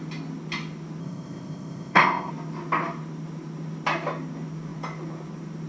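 Kitchenware clinking as it is handled at the counter: a series of sharp clinks, the loudest about two seconds in, over a steady low hum.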